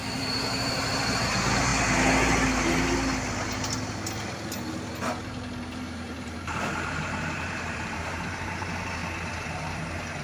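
Diesel engine of an Isuzu Elf light dump truck running as the truck reverses and manoeuvres, loudest about one and a half seconds in. Two sharp clicks come midway.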